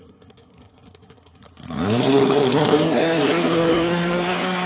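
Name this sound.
drag car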